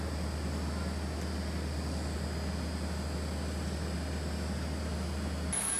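Airport apron shuttle bus running, a loud steady low drone heard from inside the crowded cabin. About five and a half seconds in it cuts off abruptly to a quieter scene with a thin, steady high whine.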